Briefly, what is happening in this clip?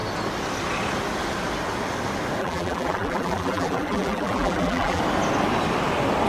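Steady city road-traffic noise.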